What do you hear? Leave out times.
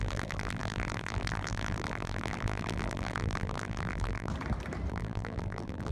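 Audience applause.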